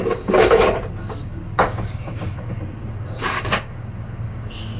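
Handling noises of objects being moved about: a loud clatter with rustling about half a second in, a sharp knock near two seconds, more rustling around three and a half seconds, and a click near the end.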